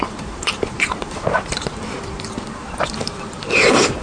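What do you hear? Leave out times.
Close-up mouth sounds of eating soft pig brain and noodles in chili oil.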